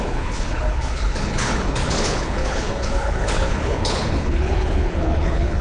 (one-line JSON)
{"title": "Paris, Place De La Republique, Metro station entrance", "date": "2011-05-20 11:15:00", "description": "Metro station entrance", "latitude": "48.87", "longitude": "2.36", "altitude": "39", "timezone": "Europe/Paris"}